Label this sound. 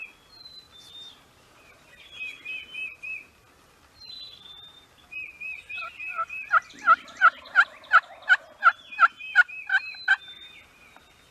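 turkey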